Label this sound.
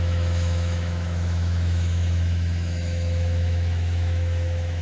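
skid steer engine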